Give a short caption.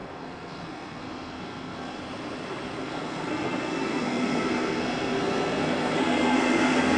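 Double-deck regional train pushed by an electric locomotive rolling past on the station tracks.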